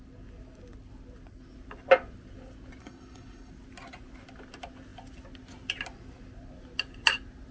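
Small clicks and taps of needle-nose pliers and rubber terminal boots being worked over the metal terminal bolts of a winch motor. There is one sharp click about two seconds in and a few more near the end, over a faint steady hum.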